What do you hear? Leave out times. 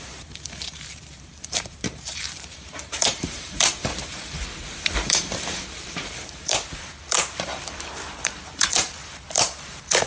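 Fingers pressing, squeezing and folding thick slime, giving sharp popping clicks as trapped air pockets burst.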